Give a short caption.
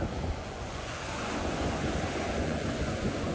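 Wind buffeting the microphone: a heavy, irregular low rumble with gusts, over a fainter steady hiss.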